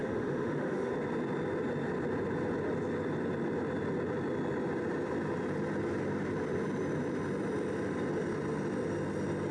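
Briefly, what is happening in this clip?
Antonov An-22's Kuznetsov NK-12 turboprops driving contra-rotating propellers, a loud steady drone at taxi power heard from inside the cabin, with a faint high turbine whine above it.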